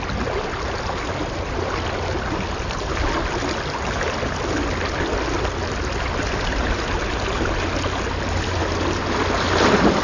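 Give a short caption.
Small stream running over its bed: a steady rush of flowing water.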